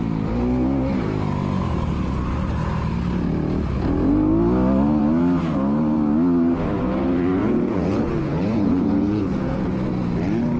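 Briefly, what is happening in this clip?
Dirt bike engine heard up close from the bike, revving up and dropping back over and over as the rider works the throttle through the track.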